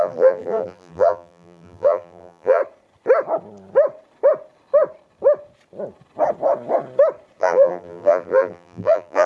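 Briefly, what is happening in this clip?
Dog barking over and over in excited play.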